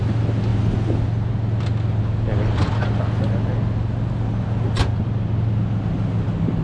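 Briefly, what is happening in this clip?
A vehicle engine idles steadily, a constant low hum, under scattered sharp clicks and knocks as a kinetic recovery rope and soft shackle are handled in a pickup bed.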